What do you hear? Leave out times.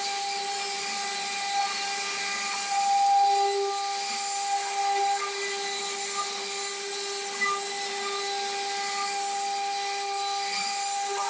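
Stone CNC router spindle with water cooling, cutting into a stone slab: a steady high-pitched whine over a hiss of cutting noise.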